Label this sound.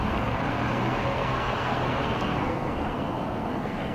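freight train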